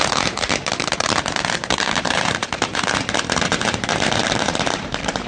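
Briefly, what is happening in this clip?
Fireworks on a golf cart crackling with rapid, dense sharp pops and spraying sparks.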